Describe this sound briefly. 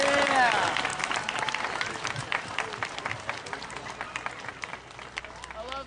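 Audience applauding and cheering, with shouted whoops over the clapping.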